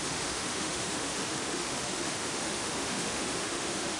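Heavy downpour of rain, a steady, even hiss.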